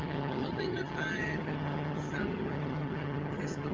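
Steady road and engine rumble inside a moving car's cabin at highway speed, with short snatches of a woman's voice.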